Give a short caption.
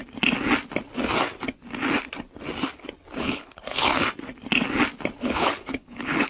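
Chuck E. Cheese's Ticket Muncher ticket-redemption machine munching.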